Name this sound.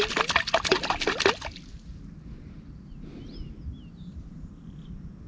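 fish splashing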